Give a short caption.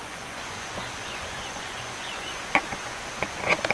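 A faint steady high insect buzz over near silence.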